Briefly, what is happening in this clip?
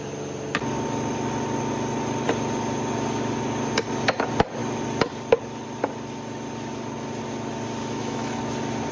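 Hammer blows on wood.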